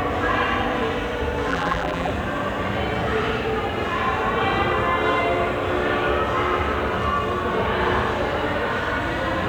Berlin Bürknerstr., backyard window - night life
a party goes on somehwere in my backyard